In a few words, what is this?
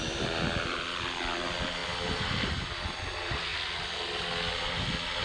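RC helicopter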